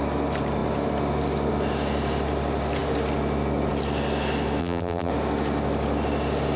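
A fishing boat's engine running with a steady low hum, with water washing at the surface now and then.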